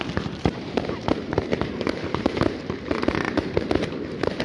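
Many firecrackers and fireworks going off all around in an unbroken barrage of sharp cracks and bangs, several a second and at irregular intervals.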